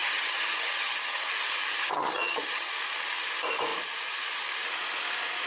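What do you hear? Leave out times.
Food frying in a hot non-stick pan.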